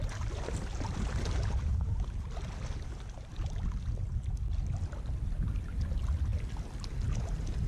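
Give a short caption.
Wind buffeting the microphone: an uneven low rumble with a fainter rushing hiss over it.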